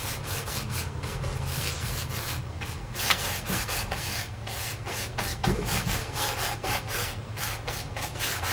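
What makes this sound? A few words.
paintbrush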